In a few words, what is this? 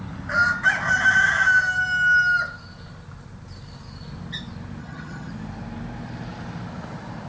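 rooster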